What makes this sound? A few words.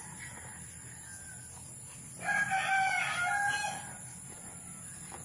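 rooster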